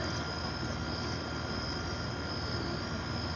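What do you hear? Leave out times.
Crickets chirping steadily in a high pulsing chorus, over a low steady rumble.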